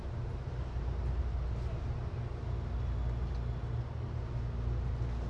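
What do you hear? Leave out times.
Inside a CPTM Line 8 electric commuter train as it slows to a stop at a station: a steady low rumble.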